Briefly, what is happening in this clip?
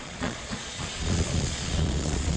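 LMS Stanier Class 5 'Black Five' steam locomotive No. 5025 moving slowly, with a steady hiss of steam over a low rumble.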